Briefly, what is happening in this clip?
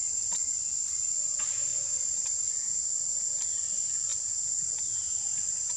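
A steady, high-pitched insect chorus: one unbroken shrill drone, with a faint low rumble underneath.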